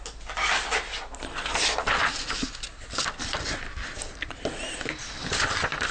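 A card panel being handled and lifted out of a plastic stamping platform: scattered light taps, clicks and paper rustling.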